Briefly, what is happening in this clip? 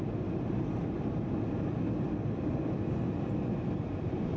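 Cabin noise of an Airbus A320 landing, heard from a window seat over the wing.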